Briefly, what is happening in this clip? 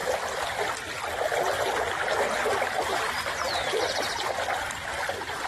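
Shallow river water rippling and babbling steadily over its bed.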